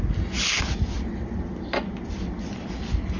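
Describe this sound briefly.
Thread being drawn through leather as a boot is hand-stitched to its insole: a few short rasps as stitches are pulled tight, with small ticks between.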